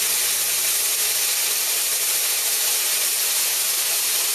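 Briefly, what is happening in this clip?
Hand-held plasma cutter torch cutting through 3 mm steel plate at 18 amps: a loud, steady hiss of compressed air and arc.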